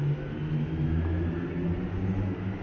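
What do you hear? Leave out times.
A motor vehicle's engine passing close by in street traffic.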